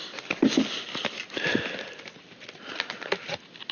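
Takeaway packaging being handled: a cardboard food box and its bag rustling and crinkling in scattered soft bursts, with a short knock about half a second in.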